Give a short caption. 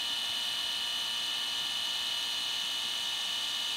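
Kodak Step mini photo printer printing, its feed motor giving a steady high whine as the photo slides out of the slot.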